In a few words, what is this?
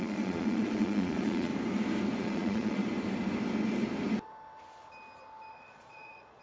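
gas forge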